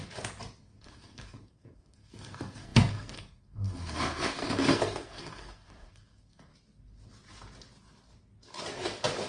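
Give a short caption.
Knife cutting and tearing through brown packing tape and a cloth-and-plastic parcel wrapping, with irregular rustling and crinkling.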